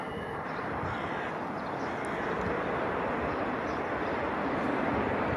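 Airliner jet engines at an airport, heard from a distance as a steady roar that swells a little about four and a half seconds in.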